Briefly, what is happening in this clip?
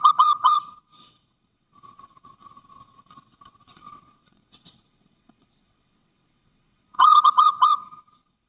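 Zebra dove (perkutut) cooing: short phrases of five or six quick, clipped notes.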